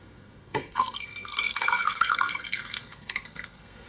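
Water poured into a clear glass tumbler. It starts sharply under a second in and fills the glass for about three seconds before stopping.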